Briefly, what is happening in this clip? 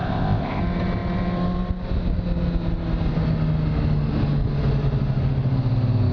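Honda CBR sport motorcycle's engine accelerating.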